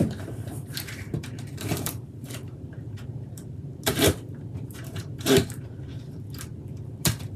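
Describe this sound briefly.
Clear packing tape being ripped off a cardboard shipping box and the cardboard flaps pulled open and handled: a series of short, sharp rips and scrapes.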